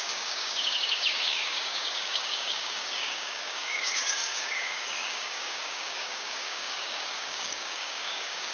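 Small songbirds singing in the background: quick trilled note series and short slurred whistles, over a steady faint hiss. A brief high, falling whistle near the end is the loudest note.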